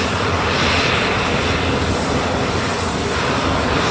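A C-17 transport's turbofan engines running steadily: an even high whine over a low rumble.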